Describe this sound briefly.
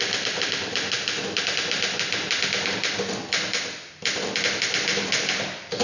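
1911 Underwood No. 5 standard typewriter being typed on fast: a rapid clatter of typebars striking the platen, broken by a few brief pauses.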